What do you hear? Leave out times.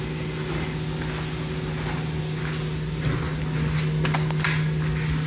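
Steady low hum of background equipment.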